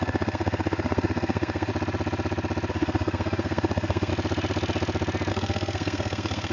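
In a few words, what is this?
ATV engine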